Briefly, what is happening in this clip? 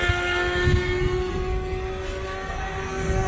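SAB Goblin 500 Sport electric RC helicopter in flight.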